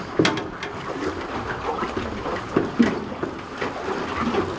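Strong wind buffeting the microphone and choppy water slapping against a small boat's hull, with a few sharp knocks near the start and about three seconds in.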